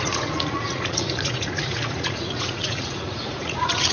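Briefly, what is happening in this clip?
Water splashing and dripping as a young monkey is washed by hand, water scooped from a basin and poured over its fur, with many small irregular splashes and drips. A few faint high calls come through now and then.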